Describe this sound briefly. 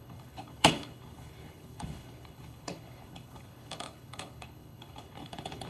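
An outlet cover plate being screwed on: faint, scattered clicks and taps of a screwdriver on the plate's centre screw.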